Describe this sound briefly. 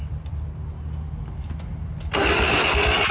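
Diesel engine running with a low, steady rumble.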